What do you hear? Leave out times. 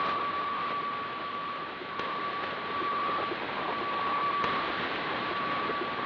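HF weather-fax (radiofacsimile) transmission on 12.785 MHz upper sideband, heard through a Grundig 750 shortwave receiver: a steady tone over a hiss of static.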